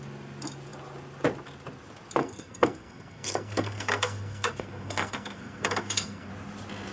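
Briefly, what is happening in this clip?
Irregular metallic clinks and clicks of a socket wrench and spark plug socket working a spark plug loose from a Chinese scooter's engine, with a steady low hum underneath.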